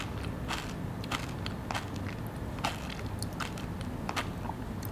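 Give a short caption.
Biting into and chewing a Dubai-style chocolate bar with a crispy kunafa filling, making many small irregular crunches throughout.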